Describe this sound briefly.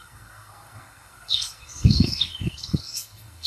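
Small birds chirping and twittering almost without pause.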